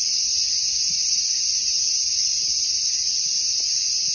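Cicadas shrilling in a steady, unbroken high chorus.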